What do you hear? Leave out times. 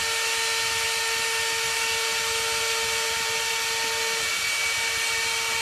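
CNC router spindle running a ball-nose bit on a finishing pass through seasoned mahogany: a steady high whine over a hiss of cutting.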